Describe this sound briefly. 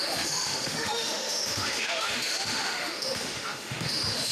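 A basketball being dribbled and bounced on a hardwood gym floor during a game, with indistinct shouts and chatter from players and spectators echoing in a large gym.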